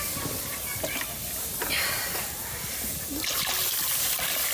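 Water poured from a plastic mug into milk in an iron wok (karahi): a loud splashing pour that starts about three and a half seconds in.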